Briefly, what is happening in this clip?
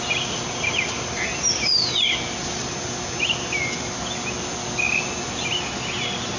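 Birds calling: rapid series of short chirps and trills, with a few louder down-slurred whistled notes, over a steady low hum.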